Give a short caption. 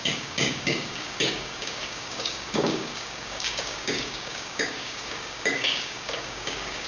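Metal fork clicking and scraping against a plate while mixing cocoa into mashed banana.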